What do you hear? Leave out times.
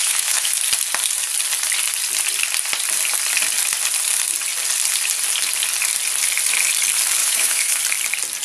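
Food sizzling in hot oil in a frying pan: first onion rings, fading to a softer sizzle.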